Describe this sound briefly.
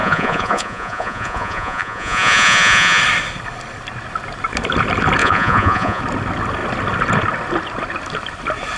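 Scuba diver breathing through a regulator underwater.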